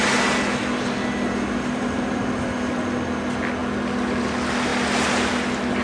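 Steady low hum of the MV Salish Orca ferry's engines running at the berth, with a rushing noise that swells up and fades twice.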